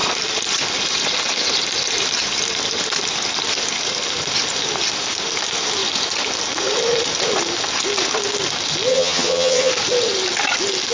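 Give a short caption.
Pumpkin and onion pieces frying in a pan over a wood-fired stove: a steady sizzle with scattered crackles, and a spatula stirring and scraping in the pan.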